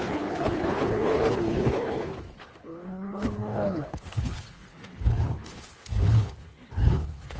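Grizzly bear growling and roaring as it mauls a man. After a short pitched cry about three and a half seconds in, it settles into a series of deep, low huffs, one every second or less.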